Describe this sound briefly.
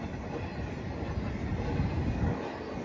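Norfolk Southern double-stack intermodal train rolling past a grade crossing, its wheels clacking over the rails in a steady, loud rumble.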